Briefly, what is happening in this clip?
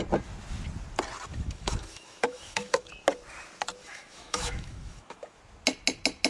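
Metal spoon clinking and scraping against an enamel pot while stirring a thick yogurt mixture.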